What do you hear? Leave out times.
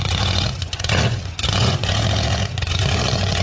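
Mud truck's 383 stroker small-block Chevy V8 running hard under load, pulling a heavy gooseneck trailer. The engine revs with brief dips in its sound again and again.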